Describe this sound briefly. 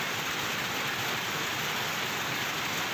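Weaving looms running in a mill shed: a loud, steady, dense rush of machine noise with no distinct beat.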